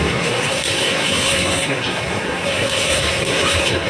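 Stick (arc) welding on a steel motorcycle exhaust muffler: the arc crackles and sizzles steadily as a hole is filled.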